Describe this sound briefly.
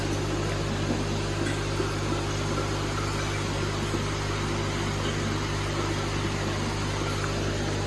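Aquarium equipment running: a steady low hum with a faint even hiss.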